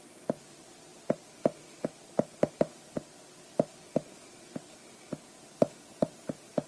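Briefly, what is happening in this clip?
Stylus tapping on a tablet screen during handwriting.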